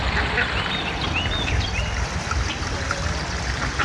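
Birds calling in the background, a scatter of short chirps and calls, over a steady low rumble.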